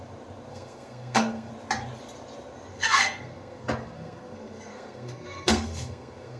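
Metal ladle stirring thick curry in a pressure cooker, knocking against the pot's sides four times with a short scrape about two and a half seconds in.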